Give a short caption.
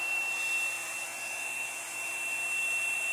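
Small hair dryer running steadily with a high whine, blowing wet acrylic pour paint across a canvas.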